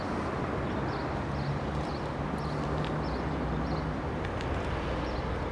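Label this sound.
diesel locomotive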